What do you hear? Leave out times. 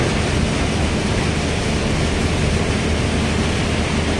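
An old hydraulic excavator's diesel engine runs steadily under working load, with scattered short knocks and clunks as the bucket works a pile of oil palm fruit bunches.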